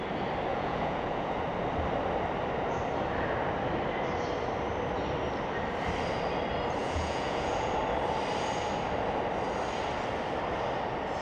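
Electric train running on the rails, a steady loud rumble, with a faint high wheel squeal through the middle.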